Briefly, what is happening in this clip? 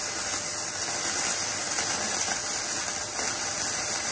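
KOBE MIG-272 PRO MIG welder laying a continuous bead on box-section steel at low current, about 50 A.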